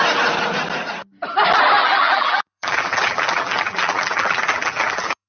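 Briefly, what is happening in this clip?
A man laughing hard in long, breathy, wheezing bursts with brief breaks between them.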